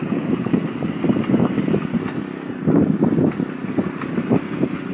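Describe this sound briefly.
People talking over the steady hum of a walk-behind road line-striping machine.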